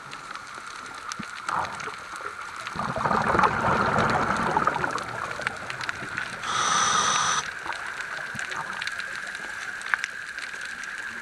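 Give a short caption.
Underwater recording of water moving around the camera.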